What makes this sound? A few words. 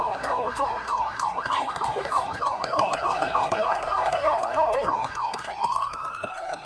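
siren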